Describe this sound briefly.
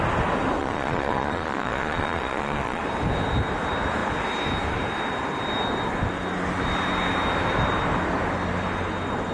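Steam hissing from NZR JA class steam locomotive 1271, a steady rushing sound that swells and eases several times.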